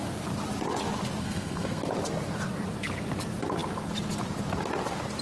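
Hushed indoor tennis arena between points: a low, steady crowd hum with a few faint, sharp taps about a second apart.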